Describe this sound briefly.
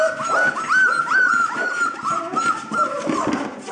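Young puppies whimpering and squealing.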